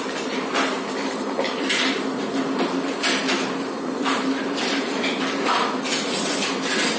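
Sheets of paper rustling and crinkling as they are folded and peeled off a painted mandala, with small irregular taps and knocks of things set down on a hard table, over a steady low hum.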